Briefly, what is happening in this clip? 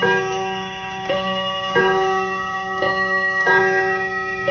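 8-day weight-driven steeple wall clock ticking faintly.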